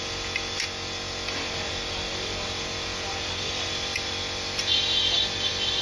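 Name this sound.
hand tools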